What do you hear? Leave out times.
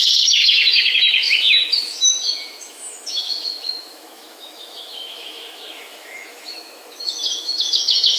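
Birdsong: several bursts of fast chirping trills over a faint steady hiss.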